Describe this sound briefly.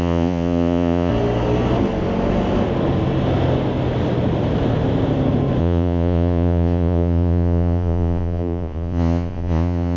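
Honda Rancher ATV's single-cylinder four-stroke engine running under way.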